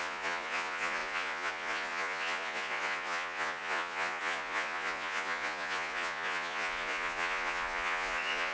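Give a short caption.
Large theatre audience applauding steadily, a dense, even patter of many hands clapping.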